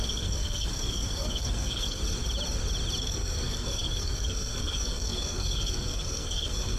Next to the farm, Traffic sound, Insects, Binaural recordings, Sony PCM D100+ Soundman OKM II